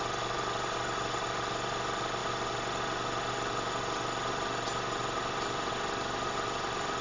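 A steady hum of several held tones over a constant hiss.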